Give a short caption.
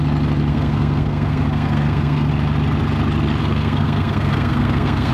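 Six-wheel dump truck's diesel engine running steadily at low revs.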